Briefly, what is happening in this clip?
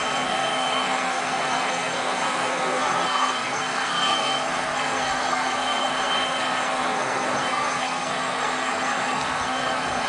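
Electric heat gun switched on.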